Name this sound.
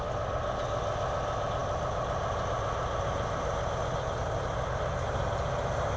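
diesel locomotive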